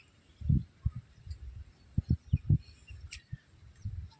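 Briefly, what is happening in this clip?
Water splashing and sloshing.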